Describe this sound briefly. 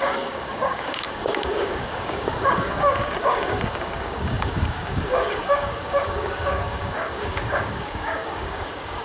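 A dog barking and whining again and again in short calls.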